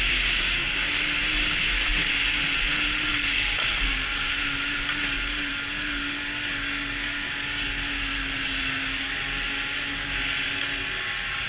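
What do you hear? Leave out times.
Arctic Cat snowmobile's four-stroke triple on a trail ride.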